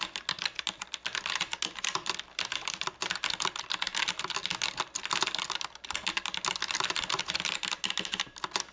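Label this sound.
keyboard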